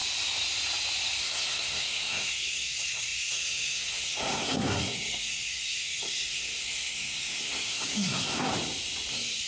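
Steady high-pitched insect chorus, with a single loud thump about five seconds in as an armload of harvested sweet potato vines is dropped into a utility vehicle's cargo bed, and softer rustling of the leafy vines near the end.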